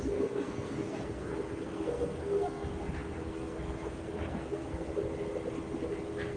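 Small belt-driven machine running steadily as it draws white strands through it: a constant hum with a low rumble and a light, irregular rattle.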